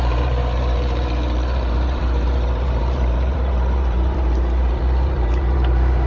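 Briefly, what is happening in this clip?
Zetor 6211 tractor's diesel engine running steadily under load while pulling a plough.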